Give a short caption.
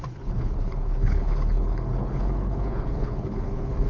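A car driving, heard from inside the cabin: a steady low engine and road rumble, with a few short clicks or knocks scattered through.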